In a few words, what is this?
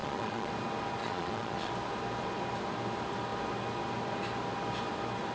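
lab equipment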